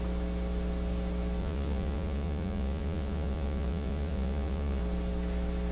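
Steady electrical mains hum with a stack of buzzing overtones, unchanging throughout, over faint hiss.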